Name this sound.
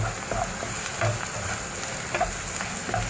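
frying food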